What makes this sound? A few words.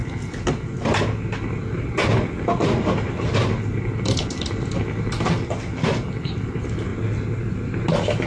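handling noise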